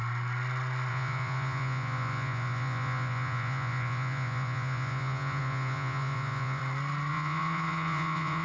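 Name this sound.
model aircraft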